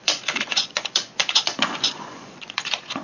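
Typing on a computer keyboard: an irregular run of quick keystrokes that starts about half a second in.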